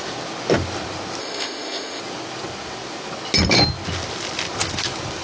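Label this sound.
tubing cutter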